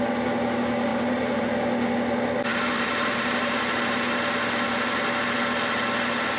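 Clausing metal lathe running, its tool taking a light pass on a pulley hub: a steady machine hum with the hiss of the cut. The sound turns abruptly brighter and harsher a little under two and a half seconds in.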